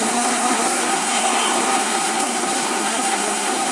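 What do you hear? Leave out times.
High-speed tissue paper slitting machine running: a steady machine hiss with a few held tones.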